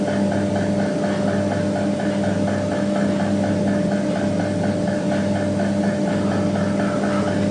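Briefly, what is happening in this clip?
Steady electrical mains-type hum.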